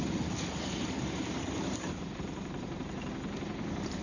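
Motorboat engine running steadily at low speed, a low rumble. A short sharp click comes about two seconds in and another near the end.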